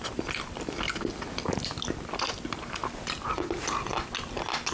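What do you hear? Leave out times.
Close-miked crunching and chewing of tempura-battered fried chicken wings: irregular sharp crunches of the crisp batter between stretches of chewing.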